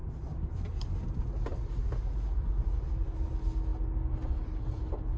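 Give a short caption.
A 2021 Ford Bronco heard from inside the cabin as it is put in gear and driven slowly.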